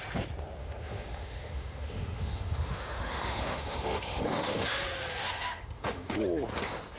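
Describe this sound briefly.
Arrma Outcast 6S electric RC monster truck being driven hard on gravel and wet tarmac: its brushless motor whines up and down as it accelerates and slows, with tyre noise.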